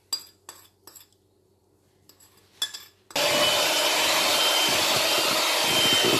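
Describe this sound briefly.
A spoon clinks and taps repeatedly against a small glass bowl while stirring.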